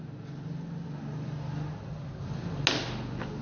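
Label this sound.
marker pen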